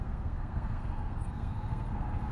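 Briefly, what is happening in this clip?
Motorcycle on the move in city traffic: a steady loud rumble of wind and the Bajaj Avenger 220's single-cylinder engine running, with other traffic around.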